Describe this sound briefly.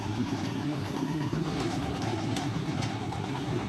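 Dongfeng 32 hp diesel engine of a steel-wheeled field carrier running steadily as the machine drives along.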